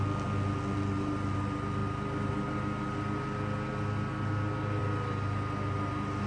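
Commercial Bobcat zero-turn mower running with its cutting deck engaged while mowing thick grass: a steady engine drone with a low, regularly swelling throb and a steady high whine above it.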